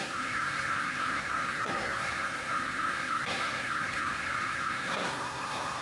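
Sneakered feet thudding on a tile floor in a steady rhythm, four times, about every second and three-quarters. Under them runs a steady high-pitched tone that begins just after the first thud and drops lower near the end.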